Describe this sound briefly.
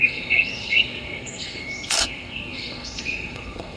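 Songbirds chirping in short repeated high-pitched phrases.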